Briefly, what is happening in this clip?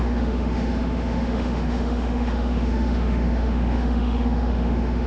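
A steady low mechanical hum with a few held tones, unchanging throughout, with faint light ticks now and then.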